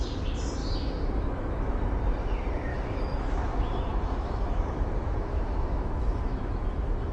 Esch-sur-Alzette, Parc Muncipal, morning ambience, city noise, a Common chaffinch
(Sony PCM D50, Primo172)